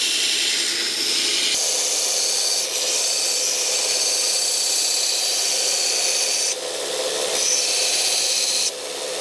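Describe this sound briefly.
An abrasive power tool working the piece: a steady, loud, high hiss of sanding or grinding. The sound shifts abruptly several times as the work changes.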